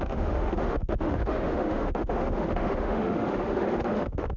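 Helicopter engine and rotor noise with wind buffeting the microphone, steady and loud, with a few brief gaps, dropping away near the end.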